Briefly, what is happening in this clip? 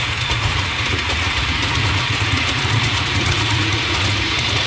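OO gauge model of the British Rail Advanced Passenger Train running round the layout.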